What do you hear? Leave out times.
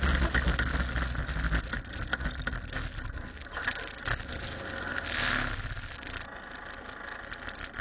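PGO 250 buggy engine with a Malossi CVT variator, running hard at steady revs as the buggy laps a rough dirt circuit.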